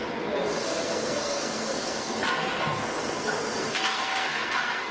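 Steady industrial machinery noise from an LPG cylinder circumferential welding machine as it releases and moves out a welded cylinder body. A louder hiss, carrying a few steady tones, starts about two and a half seconds in and again at four seconds.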